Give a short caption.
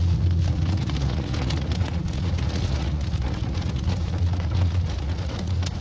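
Rain falling on a car's roof and windshield, heard from inside the cabin as a dense spatter of drops over the car's low steady hum.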